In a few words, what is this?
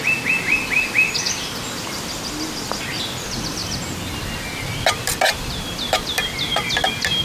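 pouring liquid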